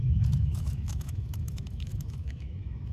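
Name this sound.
bird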